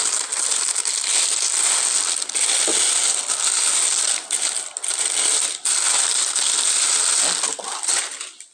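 Thin clear plastic bag crinkling and rustling as a headset is worked out of it by hand, a dense crackle that dies away shortly before the end.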